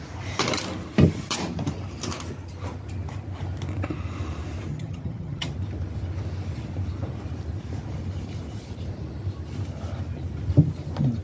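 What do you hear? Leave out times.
Scattered rustling, crinkling and rubbing of vinyl pinstripe tape as it is peeled, pressed and smoothed onto a truck fender with a paper towel, with short knocks and a steady low hum underneath.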